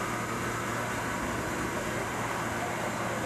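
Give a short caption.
New York City Subway R211A train pulling into a station and braking to a stop, with the rumble and rattle of its wheels on the rails.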